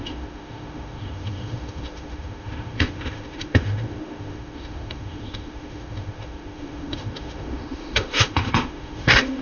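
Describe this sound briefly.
Light metallic clicks and clinks of small tin-soldered jewellery pieces being handled and set down on a tray, coming in short clusters with pauses between.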